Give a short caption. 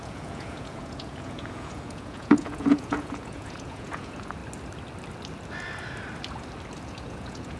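Water trickling from a small jet into a stone fountain basin.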